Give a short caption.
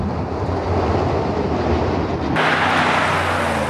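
Wind buffeting the microphone over a vehicle's rumble.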